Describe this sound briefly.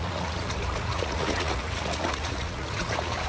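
Fast, shallow stream water rushing steadily over rocks in a riffle, with a strong low rush underneath.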